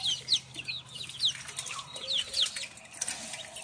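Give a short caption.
Goslings peeping.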